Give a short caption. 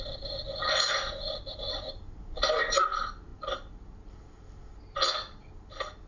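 Ghost box (spirit box) sweeping through radio stations.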